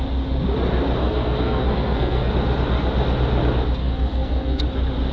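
Tour boat's engine running, a steady low throb of about nine pulses a second under a constant hiss, with a single sharp click near the end.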